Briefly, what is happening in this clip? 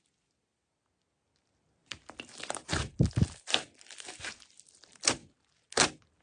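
Hands squeezing, folding and stretching glossy slime with small beads mixed in: rapid sharp clicks, pops and crackles as the slime is worked.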